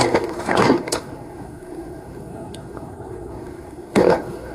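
Lumps of rough seam opal knocking and scraping against each other as they are handled, in a few short clattering bursts in the first second and again about four seconds in, with only faint room sound between.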